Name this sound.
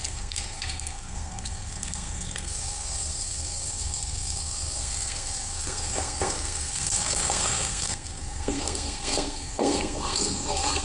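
frying oil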